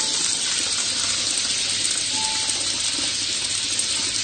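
Water from an outdoor tap running and splashing onto wet paving stones, a steady hiss, with two brief faint squeaks.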